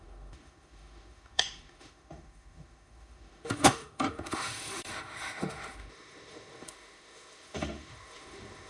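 Dishes and cutlery clinking and knocking on a table, a few separate clicks, the loudest a cluster of knocks with a short ring about three and a half seconds in.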